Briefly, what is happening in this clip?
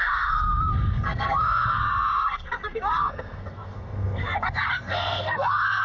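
Two young women screaming and laughing while riding a reverse-bungee slingshot ride.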